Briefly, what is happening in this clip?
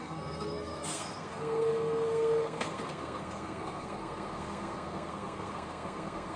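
A bus's Cummins ISC diesel inline-six idling steadily, heard from inside the cabin, with a constant whine over the engine drone.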